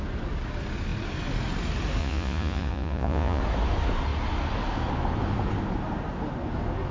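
Street traffic: cars driving past on a city street, a steady rumble of engines and tyres that grows louder for a few seconds as traffic passes close.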